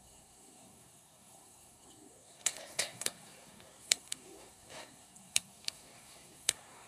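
Metal clicks and clinks from a Feuerhand 276 hurricane lantern being handled and lit with a lighter: a quiet stretch, then about eight sharp separate clicks from about two and a half seconds in.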